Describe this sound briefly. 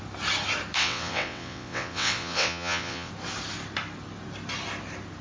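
Metal palette knife scraping and smoothing a thick cake mixture in a square metal baking tin, with the tin shifted on the board.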